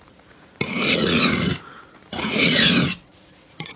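Kitchen knife blade being pushed edge-first across the coarse side of an oil-lubricated sharpening stone. Two even scraping strokes, each about a second long with a short pause between them, then a brief scrape and the start of another stroke near the end, as the nicks are ground out of the edge.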